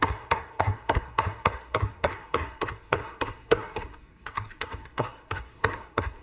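Kitchen knife chopping cooked clams on a collapsible cutting board: quick, even knocks of the blade on the board, about four a second, with a short pause around the middle.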